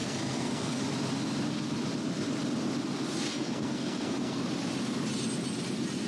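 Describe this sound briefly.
BNSF GE diesel locomotives working hard under load, pulling an eastbound double-stack intermodal train up a mountain grade: a loud, steady engine drone as they approach and pass.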